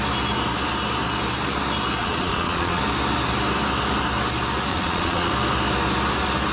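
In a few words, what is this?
grinding machine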